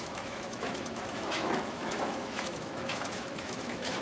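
Room noise with scattered, irregular clicks and taps.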